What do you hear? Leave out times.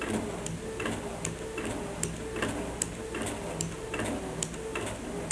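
Pump of a hydraulic model of the circulation running.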